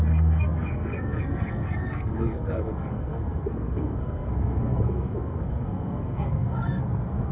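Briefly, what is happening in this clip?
Geese honking.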